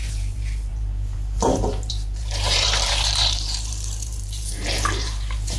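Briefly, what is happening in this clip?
Soaked bread squeezed by hand, its water running out and dripping into a stainless-steel bowl, with small wet splashes.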